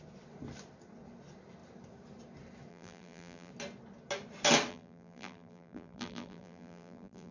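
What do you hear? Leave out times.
Sheet-metal patch clinking and knocking as it is fitted into a steel tractor cab door frame.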